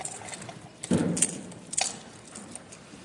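Metal chains of a thurible clinking in several short jingles as it is swung, the loudest about half a second in: the incensing of the Gospel book before it is read.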